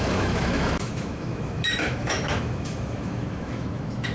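A brush swishing over raw fish steaks for about a second, then a quick run of sharp clacks and knocks about two seconds in, and two more near the end.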